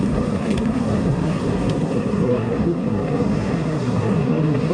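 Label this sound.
excavator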